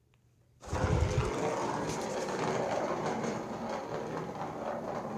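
A plastic ball rolling round the track of a circular cat scratcher toy: a continuous rattling rumble that starts about a second in with a dull thump.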